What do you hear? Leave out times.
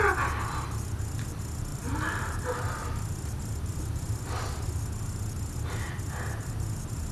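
A steady low room hum, with a few short, wavering vocal sounds from a person.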